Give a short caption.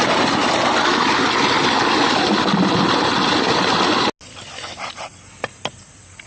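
Water rushing and splashing in a basin as small onions and green chillies are washed by hand.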